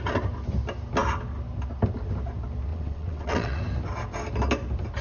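Scattered light clicks and taps of a drain slip nut and washer being handled and fitted onto a sink tailpiece, over a steady low hum.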